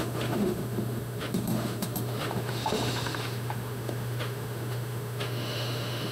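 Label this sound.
room noise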